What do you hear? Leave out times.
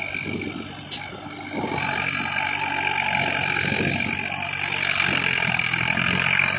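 Swaraj 744 FE tractor's three-cylinder diesel engine running steadily under load as it pulls through a muddy, waterlogged paddy field, heard from a distance.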